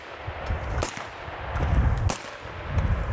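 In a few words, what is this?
rifle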